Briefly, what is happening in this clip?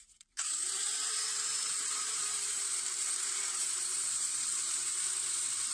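A few faint handling clicks.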